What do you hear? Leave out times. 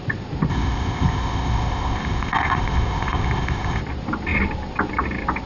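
Water lapping and washing along the hull of a radio-controlled sailing yacht, heard from a camera on its deck, with low wind rumble on the microphone and a few sharp ticks.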